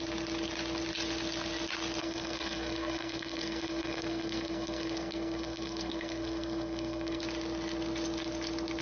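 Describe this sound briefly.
Pieces of charcoal-grilled chicken being put onto a bowl of rice: a run of small crackles and clicks.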